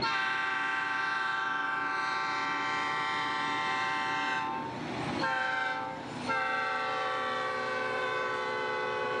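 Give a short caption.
Diesel locomotive engines of an approaching freight train growing steadily louder.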